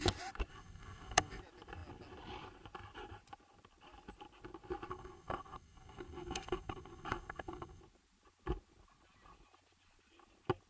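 Wind rushing and buffeting over an action camera's microphone in flight under a paraglider, with a few sharp knocks from the camera mount being handled.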